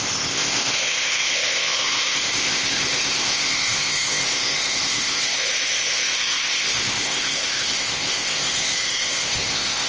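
Electric angle grinder with a cut-off disc cutting through a stainless steel pipe: a loud, steady grinding that eases twice, briefly, when the disc is lifted off the pipe and spins free, then bites again.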